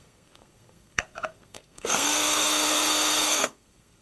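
Cordless electric screwdriver running at a steady pitch for about a second and a half, loosening a terminal screw to disconnect a motor lead. A few light clicks come just before it.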